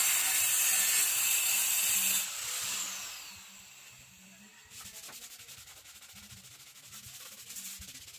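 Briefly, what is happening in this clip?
Hand sanding of a putty-spotted wall with a sanding block: a scratchy, hissing rub.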